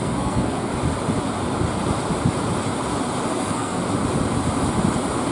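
Steady rush of breaking surf and washing waves, with wind buffeting the microphone.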